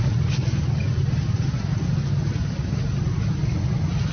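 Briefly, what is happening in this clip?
A steady low rumble with a faint hum in it, and a few soft ticks over it.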